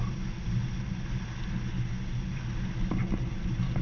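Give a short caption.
Vehicle engine running steadily while driving on a gravel dirt road, with tyre and road noise.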